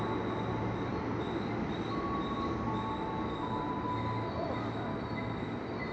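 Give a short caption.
KRL Commuterline electric multiple unit pulling into the station and running past along the platform.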